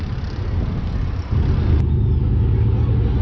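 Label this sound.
boat engine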